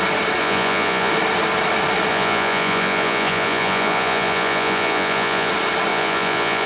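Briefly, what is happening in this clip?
Hoover WindTunnel U6630 bagless upright vacuum cleaner running steadily with suction through its hose: a rush of air with a steady high whine over it.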